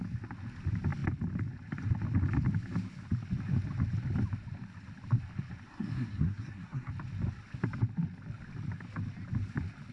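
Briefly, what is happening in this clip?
Wind buffeting the microphone over the rush and splash of water along the hull of a Nacra 6.0 catamaran sailing at speed.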